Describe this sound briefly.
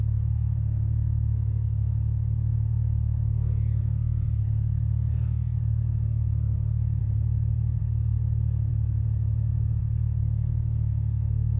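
Motorcycle engines idling steadily and low, with no change in pitch.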